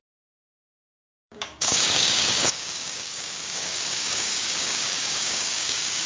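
Pigeon Deluxe aluminium pressure cooker whistling: steam forces up the vent weight and escapes with a loud hiss, starting about one and a half seconds in. The hiss is loudest for its first second, then goes on steadily. The whistle is the sign that the cooker has reached full pressure.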